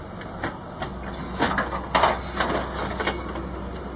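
Metal knocks and clanks from the door and rack of a munitions storage container being handled, several sharp knocks in the middle, over a faint low steady hum.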